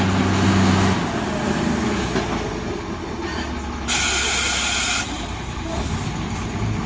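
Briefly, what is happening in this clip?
Heavily loaded Ashok Leyland truck's diesel engine labouring on a steep climb.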